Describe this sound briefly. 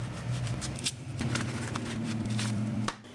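Workshop tools and hardware being handled: a run of short clatters, clicks, knocks and metal scrapes.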